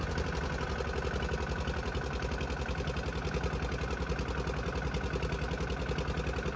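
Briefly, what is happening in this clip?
Boat engine running steadily.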